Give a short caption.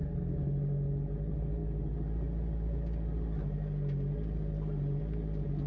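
A vehicle's engine running steadily while driving over a rough, rocky track, picked up close from the rear bumper.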